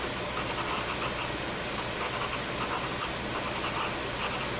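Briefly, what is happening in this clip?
Cotton swab rubbing and blending graphite on drawing paper: faint, scratchy brushing in short, irregular strokes.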